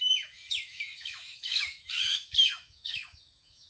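A bird giving a rapid series of short, high chirps and squawks, some sliding down in pitch, which stop a little before the end.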